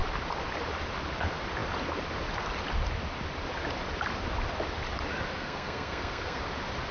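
Steady rush of river water, an even hiss, with a few faint clicks scattered through.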